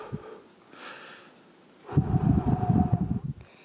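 A man's breathing into a close microphone as he is choked up with emotion. A faint intake of breath comes about a second in, then a heavy, uneven breath out lasting about a second and a half.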